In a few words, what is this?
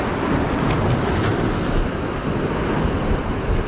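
ocean waves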